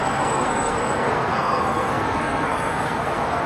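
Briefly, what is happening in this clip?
Steady road traffic noise: a constant hum of passing vehicles, with no single vehicle standing out.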